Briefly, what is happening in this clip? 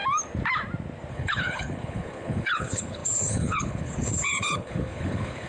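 Dachshunds barking: a run of short, high-pitched yips and squeaky whines.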